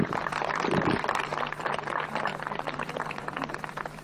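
Audience applauding: a spell of hand clapping that is strongest at first, then thins out and fades over a few seconds.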